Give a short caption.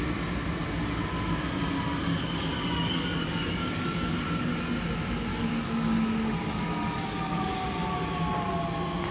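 Red regional electric multiple unit running along the station tracks.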